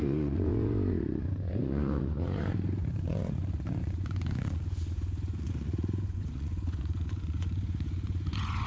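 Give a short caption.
Enduro dirt bike engine running close up, its revs rising and falling again and again as the throttle is opened and closed while riding.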